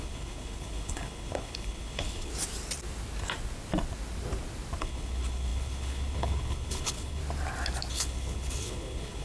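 Close, soft taps, clicks and scrapes of a wooden spatula working a thick chocolate mask in its jar, with two sharper clicks about three seconds in and half a second later.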